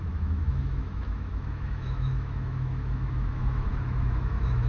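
Low, steady rumble of a motor vehicle, with a hum that grows louder near the end.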